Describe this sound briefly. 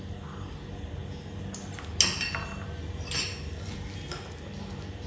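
A serving spoon clinking against bowls as salad is dished out: about ten irregular clinks, some ringing briefly.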